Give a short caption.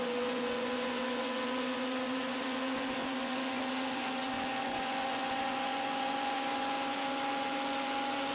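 Onboard sound of a Toyota TS040 Hybrid LMP1 race car at full throttle.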